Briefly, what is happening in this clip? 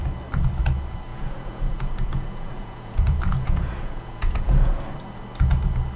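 Typing on a computer keyboard: scattered, irregular keystrokes, with a low rumble underneath that comes and goes.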